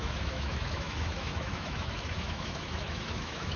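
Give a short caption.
Shallow stream running over a low weir: steady babbling flow of water.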